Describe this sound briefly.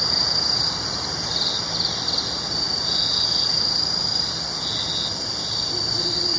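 Brown wood owl hooting.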